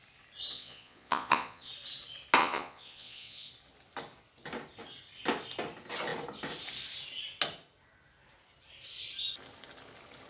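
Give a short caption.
Metal kitchenware clattering on a kadai.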